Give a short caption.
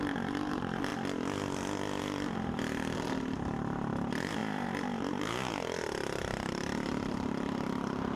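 Small motorcycle engine running loud through a broken exhaust while riding, the revs rising and falling several times as the throttle is worked.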